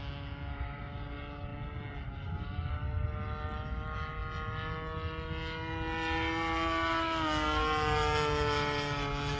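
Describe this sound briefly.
The single-cylinder two-stroke gasoline engine (DLE 20cc) of a radio-controlled model plane, running in flight. It grows louder as the plane comes overhead.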